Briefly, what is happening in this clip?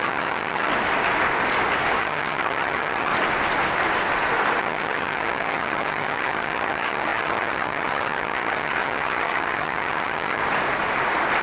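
Concert audience applauding after a symphonic band piece.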